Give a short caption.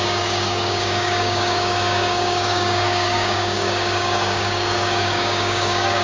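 Siemens Synchropower vacuum cleaner running with its wand held against a jacket's fur hood and collar: a steady motor whine and rush of air.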